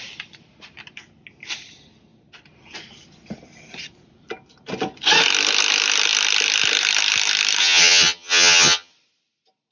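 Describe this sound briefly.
Cordless impact wrench spinning freely as it runs the front strut's nuts and bolts down, with no hammering.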